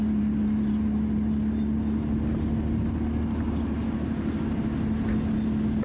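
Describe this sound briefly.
Car engine and exhaust droning at one steady pitch while cruising at constant speed, heard from inside the cabin.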